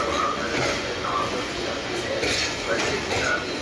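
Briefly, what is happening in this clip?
Passenger train coaches rolling slowly past close by, their wheels clicking and clattering on the track in a steady, dense run of knocks.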